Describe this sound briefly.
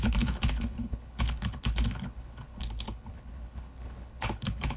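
Typing on a Das Keyboard computer keyboard.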